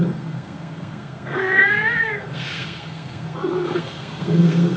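A cat meowing once, a drawn-out meow with a wavering pitch about one and a half seconds in.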